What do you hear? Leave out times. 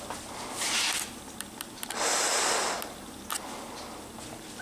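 A person breathing through a half-mask respirator.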